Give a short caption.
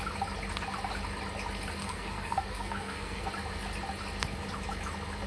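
Aquarium filters running: water trickling and bubbling over a steady pump hum.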